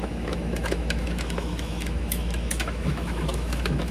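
Irregular light clicks and rustles of a phone being handled close to its microphone, over a steady low hum.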